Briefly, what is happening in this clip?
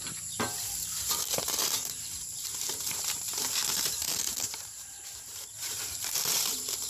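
Layers of a burnt computer circuit board being peeled apart and handled by gloved hands: the stiff, brittle sheets rustle and crackle in several short scraping bursts.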